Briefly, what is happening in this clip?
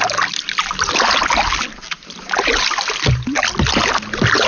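Kayak paddle strokes.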